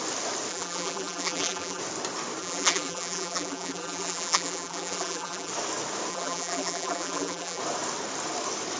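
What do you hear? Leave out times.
Chopped onion, garlic and tomato paste sautéing in a large aluminium pot, sizzling steadily as they are stirred with a metal utensil, with a few sharp clicks of the utensil against the pot.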